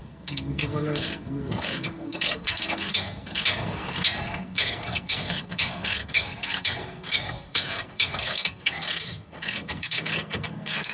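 Metal hand tools clicking in quick repeated strokes, a few a second, with a small low hum under them: mechanics working on a car's underchassis.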